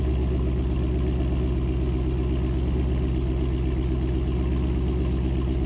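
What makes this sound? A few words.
car engine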